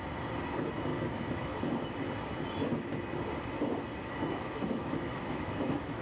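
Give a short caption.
Electric local train running at speed, heard from inside the car just behind the driver's cab: a steady rumble of steel wheels on the rails, with a few faint clicks from the track.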